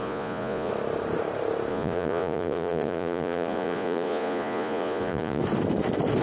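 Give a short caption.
Road traffic passing close by, motorcycles and a small truck, over a steady hum.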